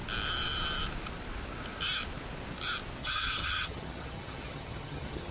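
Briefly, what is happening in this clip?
A fishing reel's ratchet clicker buzzing in about six short, irregular bursts as line is pulled off the reel, with a faint hiss of wind and water between them.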